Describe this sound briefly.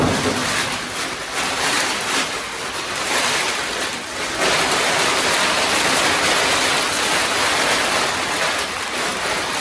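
Unpacking of a treadmill played fast-forward: a dense rustling hiss of cardboard and plastic packing being handled.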